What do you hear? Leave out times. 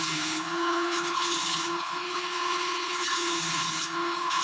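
A small handheld power tool running steadily at high speed as it cuts into the seized brass bonnet nut of a shower valve, with a grinding hiss over its whine.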